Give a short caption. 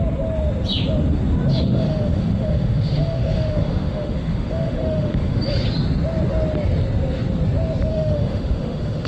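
A small bird chirping.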